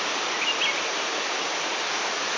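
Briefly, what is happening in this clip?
Erawan waterfall's shallow cascades, water rushing steadily over rock.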